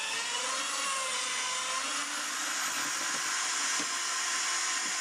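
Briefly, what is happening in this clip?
Corded electric drill in a drill-press stand running continuously, its 6.5 mm bit boring through a timber wagon frame.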